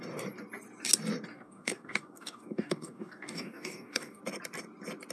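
Irregular small metallic clicks and scrapes from a hand tool and loose parts being handled while an Edison Model D phonograph motor's gear train is taken apart.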